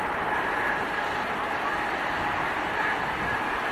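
Jet airliner's engines running: a steady rush with a faint steady whine in it.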